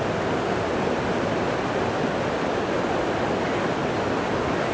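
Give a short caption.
Steady rush of a flowing river's current, an even hiss of water.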